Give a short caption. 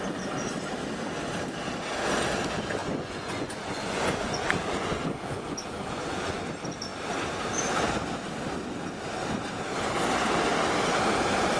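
TEM2UM shunting diesel locomotive running as it moves slowly through the yard with a string of freight wagons: a steady diesel rumble, with wheels squealing on the rails and sharp clicks from wheels over rail joints.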